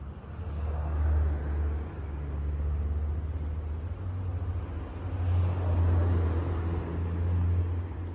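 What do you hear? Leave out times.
Street traffic: two vehicles pass close by.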